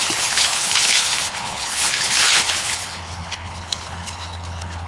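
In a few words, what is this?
tent fabric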